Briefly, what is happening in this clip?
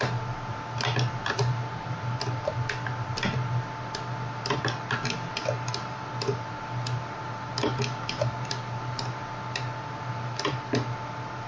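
Irregular clicking and tapping of a computer keyboard and mouse during 3D-modelling work.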